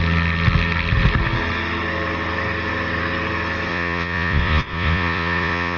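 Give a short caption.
Paramotor engine running at low throttle.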